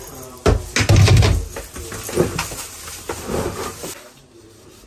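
Knocks and a heavy soft thud as cut raw fish pieces and a colander are handled against a large bowl, loudest about a second in. Softer wet shuffling follows as the pieces are moved about by hand, dying away after about four seconds.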